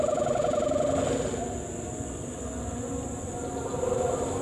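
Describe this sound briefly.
Kite hummer (sendaren) on a flying kite, droning in the wind: one steady tone with a fluttering beat.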